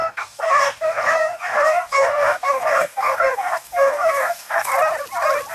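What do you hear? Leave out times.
A pack of hunting hounds giving tongue, with rapid, overlapping high yelps as they run a scent trail.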